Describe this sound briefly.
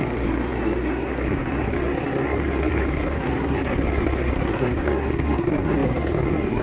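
Racing go-kart engine running hard, its note climbing slowly under throttle.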